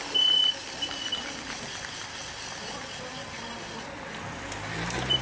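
Short bursts of a single steady high-pitched beeping tone, twice in the first second and again in quick repeated bursts near the end, over steady background noise. A car engine comes up about five seconds in.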